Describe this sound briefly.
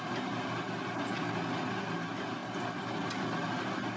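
A steady machine hum holding several low tones at an even level, with a few faint clicks over it.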